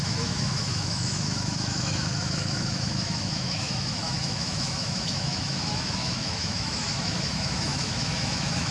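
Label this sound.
outdoor ambience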